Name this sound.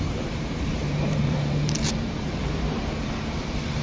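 engine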